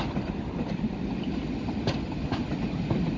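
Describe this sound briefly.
Class 37 diesel locomotive, its English Electric V12 engine running as it hauls a test train past.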